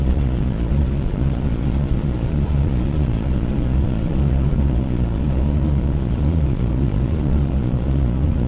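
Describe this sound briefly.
Steady road noise inside a car cabin while driving on a wet highway: tyres on wet pavement and the engine running at cruising speed.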